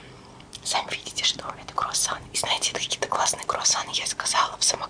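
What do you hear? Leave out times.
Close-miked chewing and mouth sounds of a person eating pastry, with many small clicks and smacks, mixed with whispered talk.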